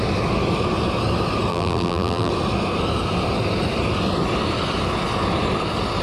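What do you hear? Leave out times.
Propane torch on a long wand running steadily, its flame played over the flattened top of a log to burn it clean.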